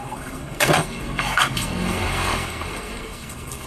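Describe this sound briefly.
Ceramic plates and dishes knocking sharply against a countertop a few times as they are handled and set down.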